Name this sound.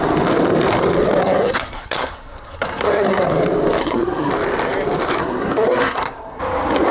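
skateboard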